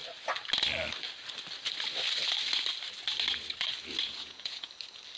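White-lipped peccary nosing at a trail camera at close range: a rapid, irregular run of sharp clicks and knocks with breathy snuffling noise between them, dying down near the end.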